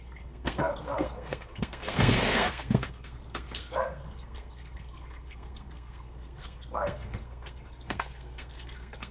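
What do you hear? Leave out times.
Handiwork on a stove flue pipe: scattered knocks and clicks of tools and metal parts being handled.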